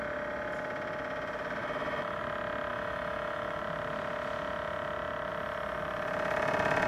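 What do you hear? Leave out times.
Mechanical vibration shaker running with a steady machine hum and a strong whine.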